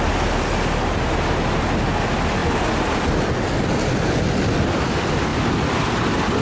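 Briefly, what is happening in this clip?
Floodwater of the Caroní River, swollen after heavy rain, rushing through wide rapids and falls: a loud, steady whitewater rush.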